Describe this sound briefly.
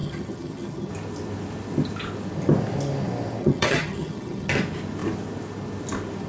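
Metal pastry blender knocking and scraping against a plastic mixing bowl while chopping canned oranges.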